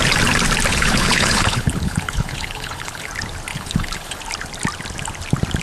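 Shallow mountain creek flowing and trickling over rocks. It is louder at first and drops to a quieter trickle with small splashes about one and a half seconds in.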